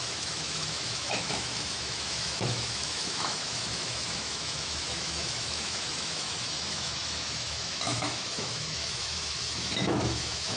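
Chicken pieces and sliced onions sizzling in hot oil in a pan, a steady frying hiss. A few short knocks on the pan break it, the loudest about nine and a half seconds in.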